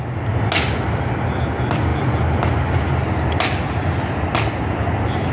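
An engine idling steadily with a low hum, with about five sharp clicks scattered through it.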